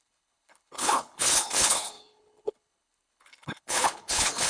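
Cordless impact wrench hammering on a bolt under the automatic transmission. It runs in two sets of three short bursts about three seconds apart, with a metallic ring lingering after each set.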